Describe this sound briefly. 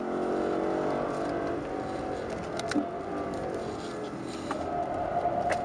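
Lexus LC500's 5.0-litre V8 heard from inside the cabin, its note falling as the car brakes and shifts down from fourth to third.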